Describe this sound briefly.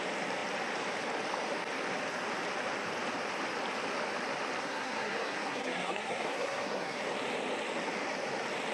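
Shallow mountain stream running over stones: a steady rush of water.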